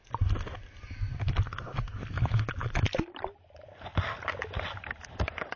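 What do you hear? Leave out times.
Swimming-pool water splashing and sloshing against a GoPro camera as it is dipped in and out of the water, with crackling splashes and muffled underwater gurgling.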